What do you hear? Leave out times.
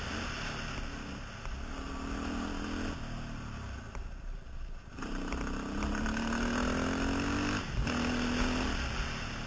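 KTM 530 dirt bike's single-cylinder four-stroke engine pulling hard up through the gears, its pitch climbing and dropping back with each shift, over a steady rushing noise.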